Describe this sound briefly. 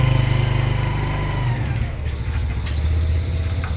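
An engine idling steadily, a constant low drone.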